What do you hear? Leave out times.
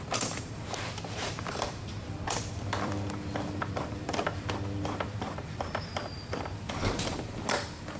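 Hex key working the seat-mounting bolts of a Yamaha R6, and the seat being handled: a run of small metallic clicks and taps.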